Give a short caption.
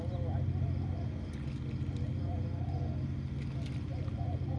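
An engine running steadily, a low droning hum that holds through the whole stretch without changing pitch.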